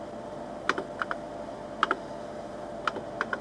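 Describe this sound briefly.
Keys of a 1970s visual display unit keyboard being typed on.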